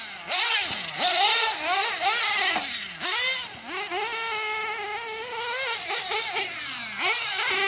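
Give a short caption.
Reds R5T nitro engine in a 1/8-scale Losi 8ight-T 3.0 truggy, revving up and down over and over.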